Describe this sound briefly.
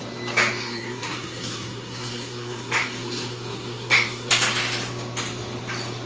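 Hands patting and pressing raw ground meat into a patty: short wet slaps and squelches at irregular intervals.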